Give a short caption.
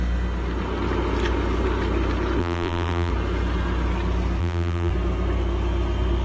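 Steady low hum with a faint rumble under it, unchanging throughout, with a couple of faint light ticks.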